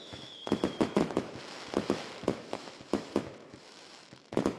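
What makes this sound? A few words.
fireworks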